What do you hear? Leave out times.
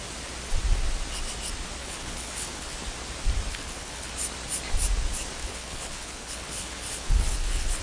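Graphite pencil drawing on paper: clusters of short, light scratchy strokes.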